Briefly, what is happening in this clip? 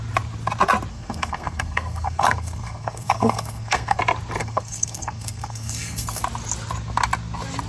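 Irregular clicks, taps and light rattles of e-bike wiring being handled: bullet connectors and cable leads being fitted together under the battery mount, over a faint low steady hum.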